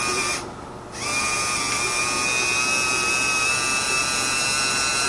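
Small electric motor running with a steady, high-pitched whine, a little loud. It cuts out briefly about half a second in and starts again about a second later.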